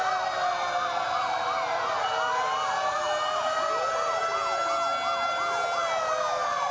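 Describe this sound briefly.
Several fire-engine sirens sounding at once, overlapping slow rising-and-falling wails with a fast warbling yelp among them.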